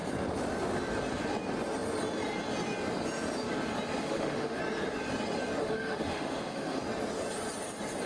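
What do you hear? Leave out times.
Autorack freight cars rolling past: a loud, steady rumble and clatter of steel wheels on the rails, with high-pitched wheel squeal coming and going.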